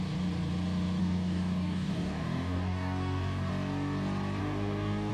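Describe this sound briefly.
A 357-cubic-inch Gen II LT1 small-block V8 in a Chevrolet S-10 pickup running hard during a hub-dyno pull.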